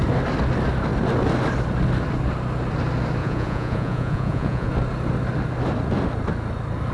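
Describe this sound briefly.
Motorcycle engine running steadily on the move, with wind and road rush over it.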